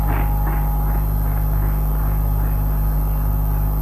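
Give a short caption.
Steady low hum and hiss of an early sound film's worn soundtrack, with no distinct event.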